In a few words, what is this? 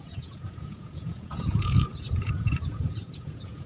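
bird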